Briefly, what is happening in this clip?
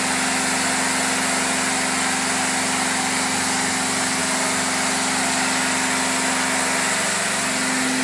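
Gravity-feed paint spray gun hissing as it sprays onto a wall, driven by an air compressor running with a steady hum.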